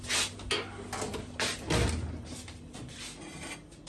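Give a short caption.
Knocks and clatter from handling a metal baking tray of freshly baked burger buns on the stove top.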